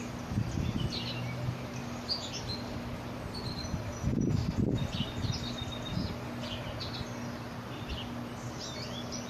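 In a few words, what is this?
songbirds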